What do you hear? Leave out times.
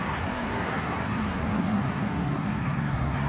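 A vehicle engine running over a steady rushing noise.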